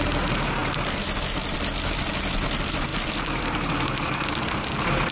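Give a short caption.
Mechanical ratcheting and clicking from a toy bicycle's chain and freewheel while it tows a toy dump truck on a chain.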